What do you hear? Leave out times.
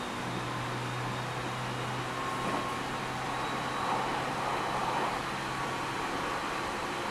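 Aoimori Railway 701 series electric train running between stations, heard from inside the car. A low motor hum steps up in pitch several times and a fainter whine slowly rises, while the running noise grows gradually louder as the train gathers speed.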